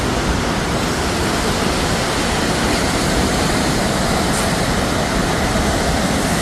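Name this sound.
waterfall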